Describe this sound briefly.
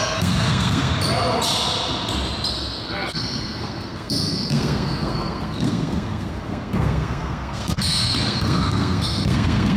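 Pickup basketball game on a hardwood gym floor: a basketball bouncing and thudding, with short high sneaker squeaks. Everything echoes in the big hall, and players call out indistinctly.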